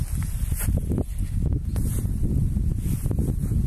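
Wind buffeting the microphone: a steady low rumble, with a few faint short rustles and knocks.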